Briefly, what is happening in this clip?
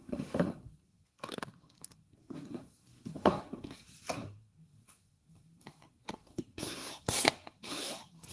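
Plastic parts of a Polins Garden 5 pressure sprayer being handled: the pump top being worked off the bottle and the plastic pump cylinder drawn out. It sounds as irregular clicks, knocks and scraping.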